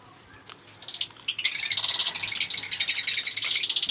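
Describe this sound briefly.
A colony of lovebirds chattering with shrill, high chirps, in places merging into a dense, continuous chatter, with wing flaps as birds fly about the aviary.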